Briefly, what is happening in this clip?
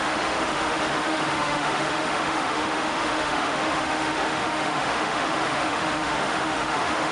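Ship's machinery running with a steady, loud drone and a low hum underneath.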